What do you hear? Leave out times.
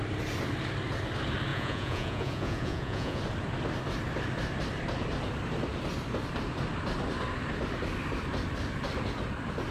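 Freight train wagons rolling past below.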